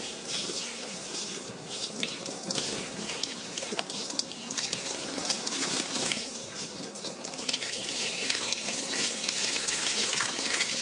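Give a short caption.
Water spraying from a handheld salon shower head as a person's hair is rinsed over a shampoo basin: a steady hiss and splash that swells and eases a little as the spray moves over the head.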